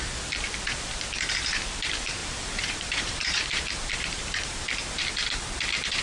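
Computer keyboard typing: irregular keystrokes in short runs with brief pauses, as a spreadsheet formula is entered.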